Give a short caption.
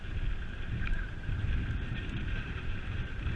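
Mountain bike rolling along a gravel track, with tyre noise and wind buffeting the handlebar-mounted camera's microphone in a steady low rumble and hiss.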